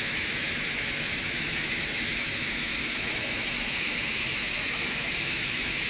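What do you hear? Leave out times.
CNC fiber laser tube cutting machine running, a steady high hiss like a gas jet, typical of the cutting head's assist gas while it cuts.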